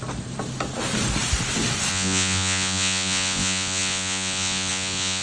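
Chopped onions and tomatoes frying in butter in a pan over high heat, a steady sizzle that comes up about a second in. A few light spatula clicks against the pan come before it.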